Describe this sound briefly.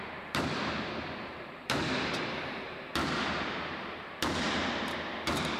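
Hammer blows on the steel body of a VW Golf Mk2 shell.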